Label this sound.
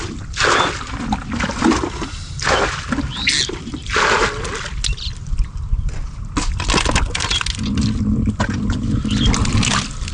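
water splashing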